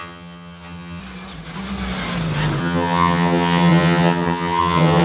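Hyundai i20 R5 rally car's turbocharged four-cylinder engine at speed, growing louder as it comes close and passes through a bend. The revs swing up and down quickly several times. It is loudest about three and a half seconds in, then cuts off abruptly near the end.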